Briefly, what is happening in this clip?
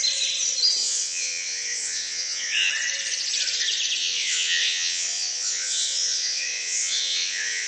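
A chorus of many small birds chirping and singing in quick overlapping phrases, over a high buzzing trill of insects.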